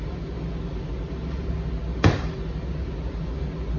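Steady low hum with one sharp smack a little over halfway through and another at the very end.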